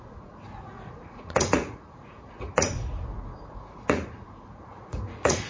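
Small PCB relay on an RF remote-control relay module clicking as it is toggled on and off by presses on a remote's button: four sharp clicks a little over a second apart.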